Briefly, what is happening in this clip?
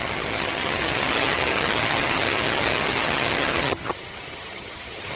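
Heavy rain pouring down, a dense steady hiss.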